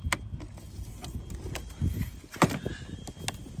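Scattered light clicks and knocks over a low rumble, with a brief pitched squeak about two and a half seconds in.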